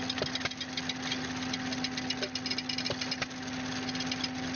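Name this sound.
gas engine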